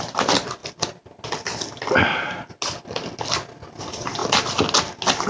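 Scissors snipping into the plastic wrapping of a parcel, with irregular faint clicks of the blades and crinkling of the plastic as it is cut and pulled back.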